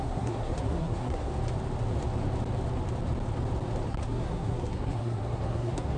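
Steady road and engine noise inside a moving truck's cab: a low drone under a steady hiss, with a few faint scattered ticks.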